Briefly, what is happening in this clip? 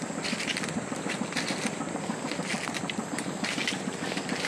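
Forest ambience: a steady low rumble and a steady high insect drone.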